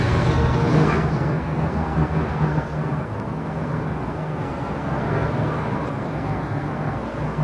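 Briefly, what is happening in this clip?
Steady outdoor traffic noise: a continuous low engine hum under a wash of street noise.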